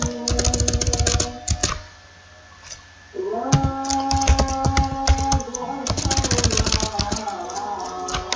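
Computer keyboard keys clicking in quick runs while text is typed and deleted, with a pause of about a second near the middle. A sustained pitched sound, held for about two seconds, overlaps the clicking just after the pause.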